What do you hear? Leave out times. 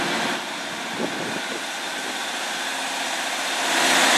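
GWR Class 150 Sprinter diesel multiple unit running into the platform close by: its underfloor diesel engines and wheels on the rails.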